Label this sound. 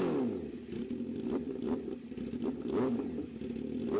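motorcycle engine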